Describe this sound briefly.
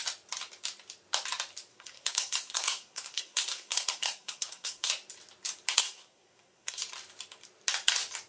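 Plastic lipstick tubes and liquid-lipstick bottles clicking and clacking against each other and a clear acrylic organizer tray as they are picked up and set back in rows. The taps come in quick irregular clusters.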